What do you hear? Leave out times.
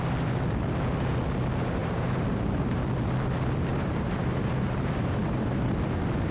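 Honda PCX scooter at full throttle, accelerating hard on a top-speed run.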